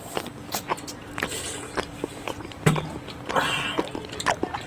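People chewing and biting into fresh pineapple, with irregular wet mouth clicks and smacks and a brief hissy sound about three and a half seconds in.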